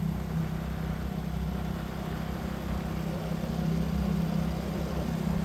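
Engine and road noise of a moving vehicle, heard from on board: a steady low hum with no breaks.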